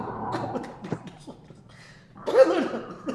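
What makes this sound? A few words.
human voice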